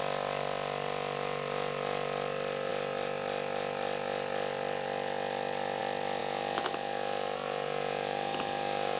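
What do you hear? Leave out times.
Electric palm massager's motor running steadily against a cat's fur, a loud, even buzzing hum.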